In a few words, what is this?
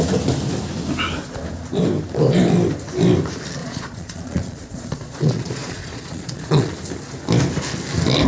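pig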